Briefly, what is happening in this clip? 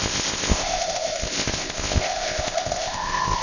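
Fireworks crackling steadily, a dense spray of tiny pops and sizzles from a handheld tube shooting coloured balls and sparks.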